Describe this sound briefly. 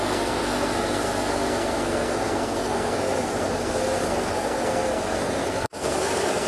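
Tractor-driven wheat thresher running hard while wheat stalks are fed in: a loud, steady, dense machine noise with the tractor's engine note underneath.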